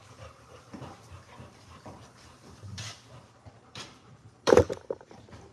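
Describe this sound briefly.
A dog making short, scattered sounds at close range.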